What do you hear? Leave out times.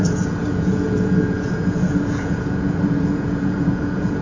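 S-Bahn train running at speed, heard from inside the carriage: a steady rumble with a low hum, and short clicks and rattles scattered throughout.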